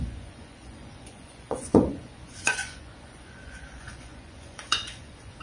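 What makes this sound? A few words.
tart pan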